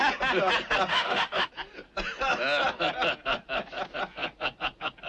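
Men laughing: a rapid run of repeated ha-ha sounds, several a second, with a short lull about one and a half seconds in.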